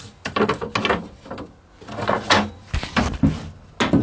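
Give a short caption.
Festool miter saw making two crosscuts through narrow wood strips.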